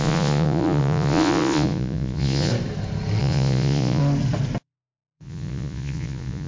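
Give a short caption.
Offroad Jeep Cherokee's engine revving repeatedly under load as the vehicle works its way out of a mud pit, the pitch climbing and falling again and again.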